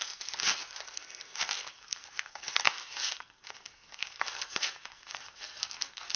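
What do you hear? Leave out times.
Wrapping paper crinkling and tearing as a dachshund rips and chews at it with its teeth and paws, in irregular rustling bursts with short pauses.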